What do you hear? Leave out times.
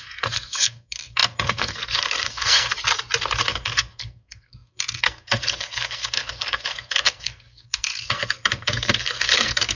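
Phillips screwdriver backing out a laptop's bottom-cover screws: quick runs of small clicks and scratchy ticks as the bit turns in the screw heads, broken by short pauses as it moves to the next screw.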